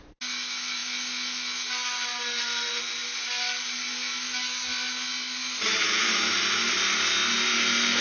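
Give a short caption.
Dremel rotary tool in a router base, running a small router bit to cut a shallow groove in wood for a brass inlay.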